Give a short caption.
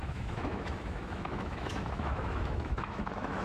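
Mountain bike tyres rolling fast over a dirt and gravel trail under a steady rumble of wind on the microphone, with frequent small clicks and knocks as the bike rattles over bumps and stones.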